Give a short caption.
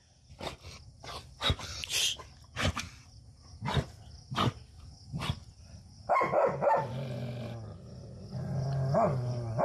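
Dogs barking aggressively in short clustered bursts, with low growling between the barks: a standoff between rival dogs building toward a fight.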